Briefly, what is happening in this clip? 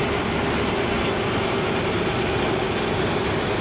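Diesel engines of heavy Mercedes-Benz Actros tractor units running steadily under heavy load while hauling a transformer.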